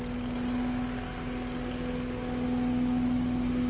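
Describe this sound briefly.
An electric train's steady drone.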